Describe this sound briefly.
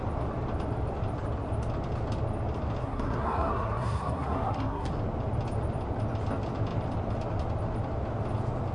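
Steady engine and tyre noise heard from inside a moving city bus, with scattered light clicks and rattles.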